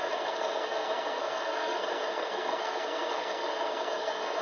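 Harbor Freight 7x10 mini lathe running steadily at speed with a hum and whine from its variable-speed motor and gears, while the tool takes a slight cut on the edge of an aluminum lens barrel.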